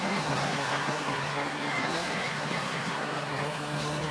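Truck-mounted crane's engine running steadily, a constant low hum with no change in pitch.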